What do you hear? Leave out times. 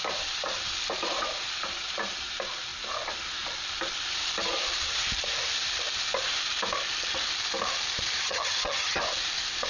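Onion, garlic and tomato sauce sizzling steadily in a frying pan, with white balsamic vinegar just added.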